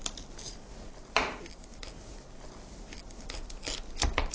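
Chef's knife cutting through a raw chicken's rib bones alongside the spine to take off the backbone: scattered crunches and snaps of bone and cartilage, with a cluster of sharper cracks near the end.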